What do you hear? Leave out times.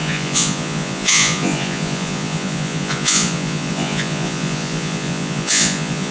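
Seized hub screws on a 1994 Ford F150's front wheel hub cracking loose under a hand wrench.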